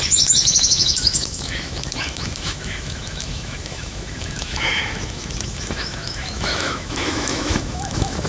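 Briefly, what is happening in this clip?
A bird singing a fast, high trill that drops in pitch at its close.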